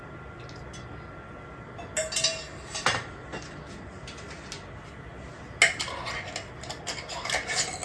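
Kitchenware clinking and knocking: an enamel pot and mesh strainer set down after pouring pickling liquid, then a lid handled and fitted onto a glass jar. A handful of sharp clinks spread over several seconds, one with a brief metallic ring.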